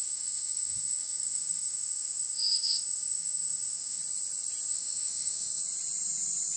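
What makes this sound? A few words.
insects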